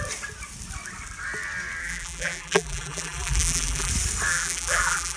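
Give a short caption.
Birds calling in series of short, harsh, repeated calls, over the faint sizzle of a burger patty frying in oil in a non-stick pan.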